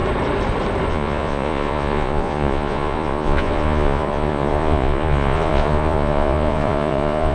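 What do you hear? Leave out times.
Wind rushing over the microphone and road rumble from an electric scooter in motion, steady throughout.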